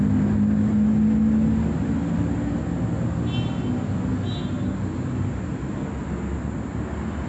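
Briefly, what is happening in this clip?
Steady low background rumble and hiss, like distant road traffic.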